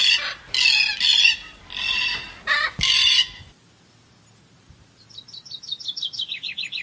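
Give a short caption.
Birds calling: a run of about six loud, harsh squawks.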